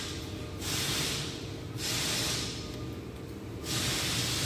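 A rushing hiss that swells and fades in a steady rhythm, about once every second and a half, over a constant low rumble.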